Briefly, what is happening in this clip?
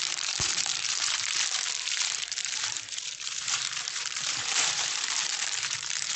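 Plastic bags being crumpled and scrunched without pause: a dense, continuous crinkling full of small sharp crackles.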